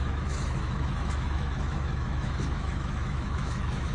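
Minibus engine idling, a steady low rumble.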